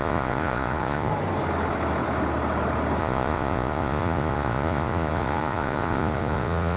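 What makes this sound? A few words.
truck engine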